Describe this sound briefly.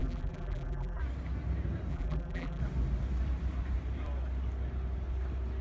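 Steady low rumble of a boat's motor heard from on board while cruising along a canal, with indistinct voices of people around.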